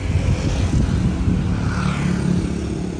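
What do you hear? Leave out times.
A motor vehicle's engine running steadily, a low rumble under road and wind noise.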